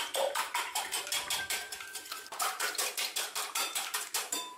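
Wire whisk beating raw eggs in a glass bowl, its wires clinking rapidly against the glass at about five or six strokes a second, stopping shortly before the end.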